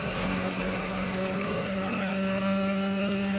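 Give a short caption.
Formula Ford race car's 1600 cc Ford Kent four-cylinder engine, heard onboard, running hard at a high steady note that climbs slowly.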